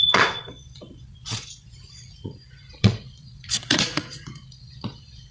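Scattered short crackles and knocks as a plastic shopping bag and the things inside it are handled, with the loudest cluster about four seconds in.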